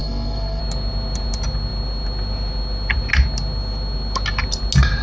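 Computer keyboard keys and clicks, scattered: a few about a second in, a couple around three seconds, and a quick run of them near the end, over a faint steady hum.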